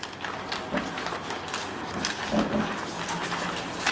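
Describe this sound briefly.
Sheets of paper rustling and pages being turned.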